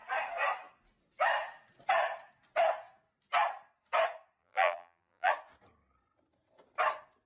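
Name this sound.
dog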